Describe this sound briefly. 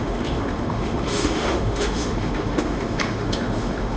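Wet mouth sounds of a person eating a whole spicy sauced octopus: sucking and smacking on the tentacles in scattered short, sticky clicks.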